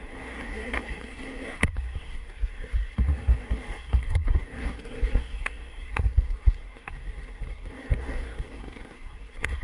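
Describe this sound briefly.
Off-road dirt bike engine ridden hard along a rough trail, its revs rising and falling again and again as the throttle is worked. Frequent knocks and rattles come from the bike jolting over bumps.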